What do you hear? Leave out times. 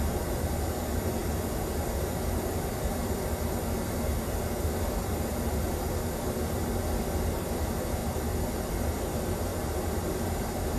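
Pink noise test signal played through an auditorium's sound system as a steady, even hiss, used for room EQ measurement. Its highs dim slightly early on as the graphic EQ's upper bands are pulled down.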